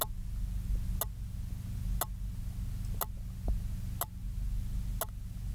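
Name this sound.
wristwatch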